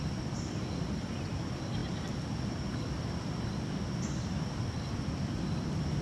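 Steady outdoor ambience at a flooded street: a constant low rumble with a thin, unbroken high-pitched drone over it.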